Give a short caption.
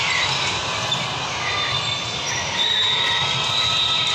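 Echoing indoor gym din: a steady mix of many overlapping voices from players and spectators.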